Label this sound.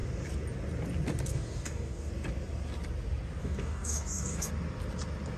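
ambient rumble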